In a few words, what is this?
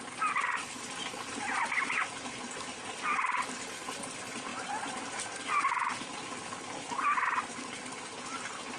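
turkey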